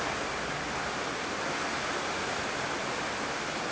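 Fast-flowing floodwater of a swollen river: a steady, even rushing of water.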